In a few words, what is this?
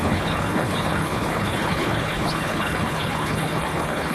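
engine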